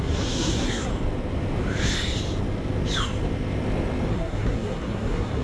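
A small motorcycle's engine runs at a steady cruising speed under heavy wind noise on the microphone. Three brief high sounds slide down in pitch: about half a second in, about two seconds in, and about three seconds in.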